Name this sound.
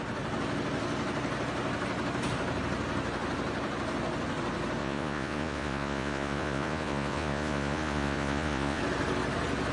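quilting machine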